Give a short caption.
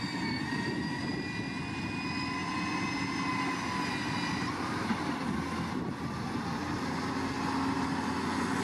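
Sany STG190C-8S motor grader's diesel engine running steadily under load while the blade works gravel.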